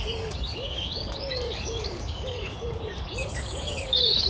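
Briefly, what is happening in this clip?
Dawn chorus: many songbirds singing and chirping at once, overlapping trills and whistles.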